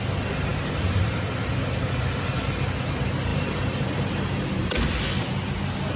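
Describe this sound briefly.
Ford F-150 Raptor's 3.5-litre twin-turbo V6 idling steadily.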